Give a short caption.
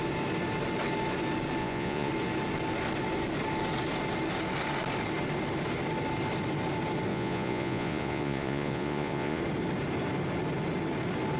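Boeing 777-300ER's GE90 turbofan engines at takeoff thrust, heard from inside the cabin: a loud, steady rush of engine and airflow noise with a steady whine held throughout. This covers the takeoff roll, rotation and initial climb.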